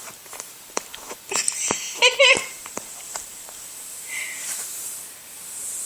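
A cat rummaging in a fabric bag: rustling of cloth with scattered small clicks, louder for about a second near the middle. Inside that burst comes one short, wavering high-pitched call, the loudest sound here.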